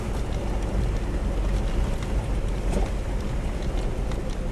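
Steady low rumble of a 4x4 heard from inside the cab as it drives down a rocky shelf road. Small clicks and rattles from the tyres on loose rock and from the cab come through it.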